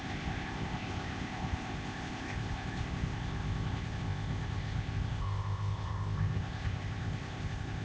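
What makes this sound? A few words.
vehicle engine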